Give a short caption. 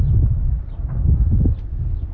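Wind buffeting the microphone in uneven gusts, a low rumble that swells and drops.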